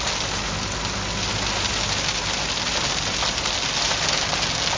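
Inside a Škoda Fabia RS TDI rally car: the diesel engine runs steadily under a constant hiss of tyre and road noise.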